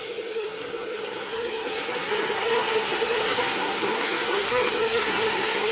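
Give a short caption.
A field of 600cc micro-sprint cars running laps on a dirt oval, their high-revving motorcycle engines blending into a steady high-pitched wail.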